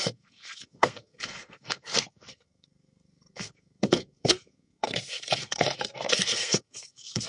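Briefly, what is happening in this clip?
Cardboard box of baseball cards being handled and slid open on a table: on-and-off scraping and rustling of cardboard, with scattered sharp clicks and taps.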